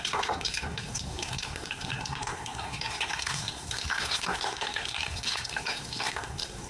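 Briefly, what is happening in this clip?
Boiled eggs frying in hot oil in a metal karahi: a steady sizzle with dense crackling, mixed with the scrape and clink of a slotted spoon against the pan as the eggs are lifted out.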